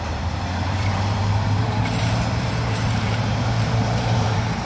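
Diesel locomotive engine running at idle, heard from a distance as a steady low drone that eases off near the end.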